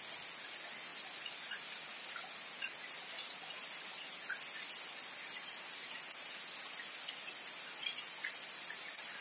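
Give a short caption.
Steady rain falling on trees and wet ground, an even hiss dotted with scattered sharper drops and splashes.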